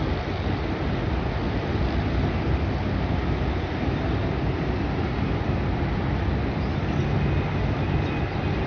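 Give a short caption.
HGMU-30R diesel-electric locomotive pulling a passenger train slowly in.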